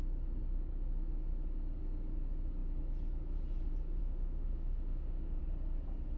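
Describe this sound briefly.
Car driving, a steady low rumble of engine and road noise.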